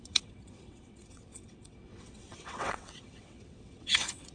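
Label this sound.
ferro rod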